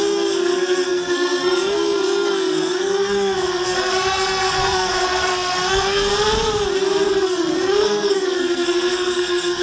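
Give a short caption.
Walkera Runner 250 racing quadcopter's four brushless motors and propellers whining steadily, the pitch wavering up and down as the motors speed up and slow down to hold the craft.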